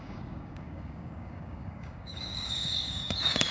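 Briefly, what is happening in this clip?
Consumer fireworks going off on the ground.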